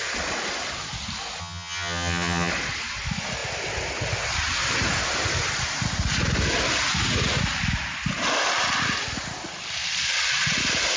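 Small waves breaking and washing up on the shore in repeated hissing surges, with wind buffeting the microphone, the gusts strongest about halfway through.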